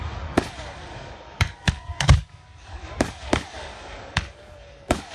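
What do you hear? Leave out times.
Aerial fireworks shells bursting overhead.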